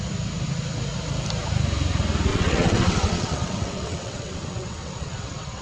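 Low engine rumble from a passing vehicle or aircraft, swelling to a peak about two and a half seconds in and then fading.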